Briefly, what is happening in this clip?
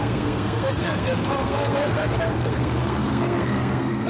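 Modified race cars' engines running at racing speed around an oval track, a loud, continuous engine sound that swells a little as the pack comes past, heard from the grandstand with indistinct spectator voices mixed in.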